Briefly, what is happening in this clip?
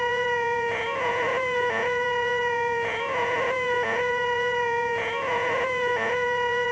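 A man's nasal, high-pitched 'eeeeeh' screech held on one steady pitch, the 'most annoying sound in the world', looped over and over with brief breaks between repeats.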